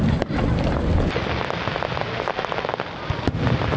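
Aerial fireworks bursting: sharp bangs over a low rumble for the first second or so, then dense rapid crackling of many small pops, with another loud bang about three and a half seconds in.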